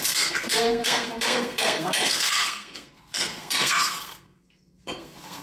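Hammer blows: a quick, irregular series of sharp strikes with some ringing, about two a second, ending about four and a half seconds in.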